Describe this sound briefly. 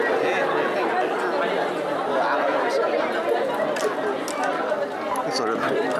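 Several people talking at once, a babble of overlapping voices.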